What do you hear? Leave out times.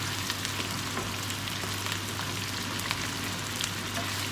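Chicken drumsticks and garlic sizzling steadily in hot oil in a nonstick pan, with scattered small clicks of a spatula stirring and turning the pieces.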